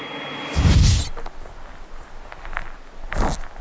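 Handling noise in a cockpit: a thump with rustling about a second in, then scattered light clicks and a short rustle near the end. No engine is running yet.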